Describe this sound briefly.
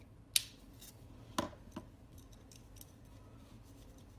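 A pink plastic highlighter being put away.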